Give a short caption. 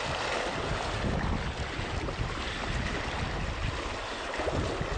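Madison River water rushing over a riffle in a steady wash, with wind buffeting the microphone in irregular low gusts.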